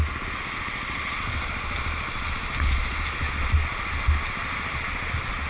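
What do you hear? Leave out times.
Swollen creek rushing past as a steady hiss.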